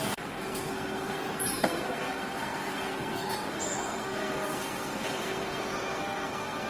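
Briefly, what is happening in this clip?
CP Series 2240 electric multiple unit at the platform giving a steady electric hum with a constant tone.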